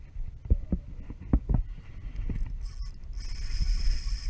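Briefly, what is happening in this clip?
Shimano Ci4+ 3000 spinning reel being cranked against a hooked fish, over a low wind rumble on the microphone and water lapping at the kayak.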